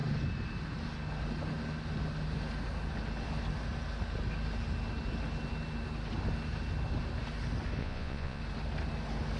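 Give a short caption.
Tiller-steered outboard motor of an inflatable boat running steadily under way, a low hum with a faint high whine, under heavy wind buffeting on the microphone.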